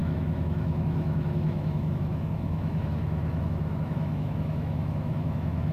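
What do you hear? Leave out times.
Sidewalk tractor with a front-mounted snowblower running steadily as it clears snow: an even, low engine drone.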